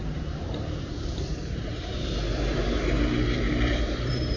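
Motor vehicle engine running in the street, swelling louder around the middle and then fading.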